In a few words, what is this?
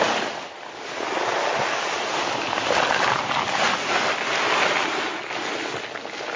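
rushing noise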